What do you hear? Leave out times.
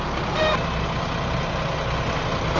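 Yellow school bus's diesel engine running.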